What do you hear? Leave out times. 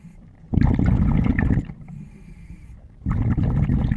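Diver breathing underwater through a regulator.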